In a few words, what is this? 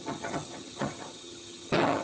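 hiss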